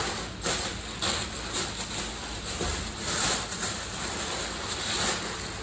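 Plastic grocery bags rustling and crinkling in short, irregular bursts as groceries are handled, over a faint steady hiss.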